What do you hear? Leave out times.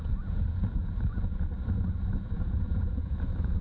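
Steady, loud low rumble of wind buffeting the camera's microphone on a dog sled running fast over snow at about 30 km/h.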